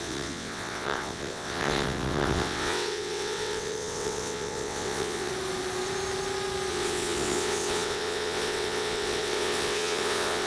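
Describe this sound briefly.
Brushless motors and 5-inch propellers of an FPV quadcopter, recorded by the camera on board, giving a loud, steady whine in flight.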